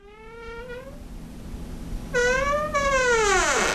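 A high, whining cry, three times: a long call rising slowly in pitch, a short rising one, then the loudest, falling steeply in pitch near the end.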